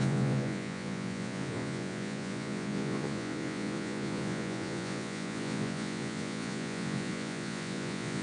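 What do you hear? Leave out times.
Rain hitting a moving car, with tyres hissing on the wet road and the engine running, heard from inside the car.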